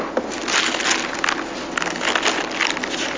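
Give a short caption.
Bible pages faintly rustling as they are leafed through, a series of soft paper flicks.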